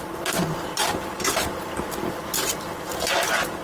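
Metal tongs clinking against a pot and a stainless steel mesh strainer while cooked noodles are lifted out of the boiling water. There are sharp, irregular clinks, about one every half second to second, with two close together near the end.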